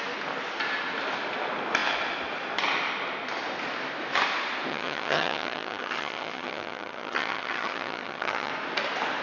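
Ice hockey play in a rink: irregular sharp knocks and taps of sticks on the puck and the puck off the boards, over a steady rink background noise.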